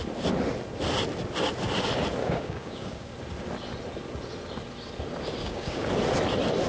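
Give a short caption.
Horse walking under a rider on soft arena sand: muffled, uneven hoofbeats.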